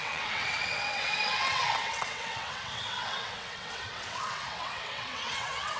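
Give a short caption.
Echoing gym sounds of an indoor volleyball match.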